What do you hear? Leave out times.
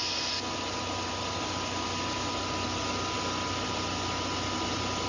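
Air-cooled engine of an early Generac home standby generator running steadily.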